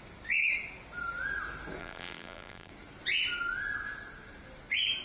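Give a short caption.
Cockatiel calling and whistling.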